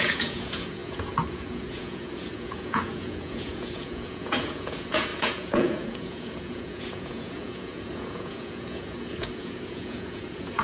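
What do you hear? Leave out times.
Sharp metal clinks and clanks of tools and the steel oil filter canister being handled.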